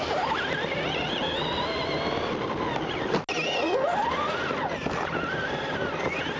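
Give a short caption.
Several electric remote-control trucks racing on a dirt track. Their motors whine, rising and falling in pitch as they speed up and slow down, over a steady din.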